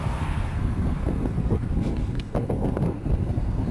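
Wind buffeting the microphone as a loud, steady low rumble while riding along a street, with vehicle and road noise underneath.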